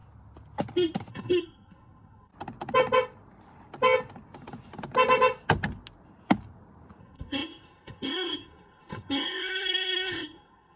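Volkswagen car horns from several different cars sounding in a series of short toots: a lower pair, then three higher beeps, then two more toots and one long blast of about a second near the end. Short clicks fall between them.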